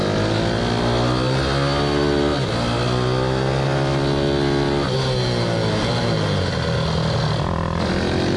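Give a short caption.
Ohvale 160 minibike's single-cylinder four-stroke engine, heard from onboard, revving up hard through two upshifts with a short drop in pitch at each.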